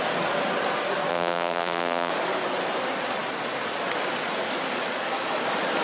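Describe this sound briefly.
Steady splashing and rushing water in an indoor swimming pool, from a swimmer doing front crawl.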